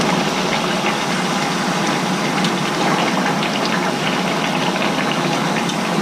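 Corn tortilla frying in hot oil in a skillet: a steady, soft sizzle with many small crackles as it crisps into a taco shell.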